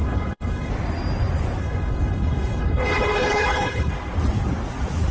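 Steady city street traffic rumble with wind on the microphone, and a car horn sounding once for about a second, about two and a half seconds in. The sound cuts out completely for an instant near the start.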